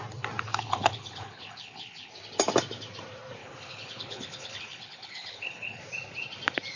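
Birds chirping in short repeated phrases, with light clinks as a lid goes onto a glass teapot and a sharper clink about two and a half seconds in as the teapot is set on top of a samovar. Two more small clicks come near the end.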